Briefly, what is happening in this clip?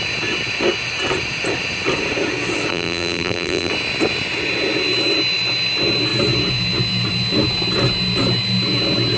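Anet A3 3D printer running the last layers of a print. A steady high whine runs under its motors, which buzz in short, irregular bursts as the print head moves, with a few light clicks.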